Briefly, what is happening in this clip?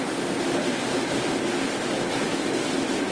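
1971 Hobart AM commercial dishwasher running mid-cycle: the wash pump's steady roar mixed with water rushing and spraying from the wash arms inside the stainless chamber.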